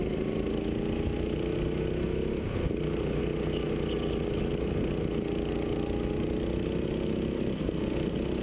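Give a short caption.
Go-kart engine heard from on board the kart, running hard on track. Its pitch climbs and falls with the throttle.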